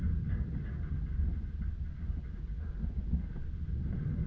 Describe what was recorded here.
contact microphones on abandoned building iron wire gates